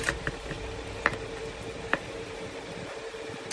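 Light clicks and taps of pliers and a small metal plate being handled over a faint steady hum. Near the end an electric drill comes in with a short, loud burst as its bit bites into the thin metal plate.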